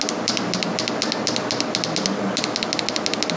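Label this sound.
keyboard switch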